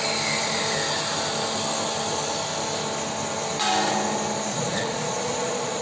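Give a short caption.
Automatic CNC wood lathe running, its cutter shaving the spinning wooden blank with a steady whir and hiss.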